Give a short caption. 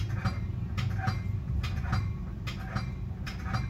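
Metra commuter train running along the rails, heard from inside its cab car.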